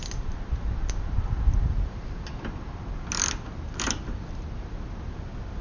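Quarter-inch-drive ratchet with a 10 mm socket clicking as it tightens the bolt on a Honda snowblower carburetor's fuel bowl: faint clicks at first, then two short, louder rasps of ratcheting a little past the middle.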